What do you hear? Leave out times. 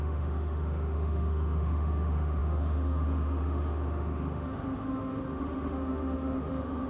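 Passenger ferry's engines running steadily underway.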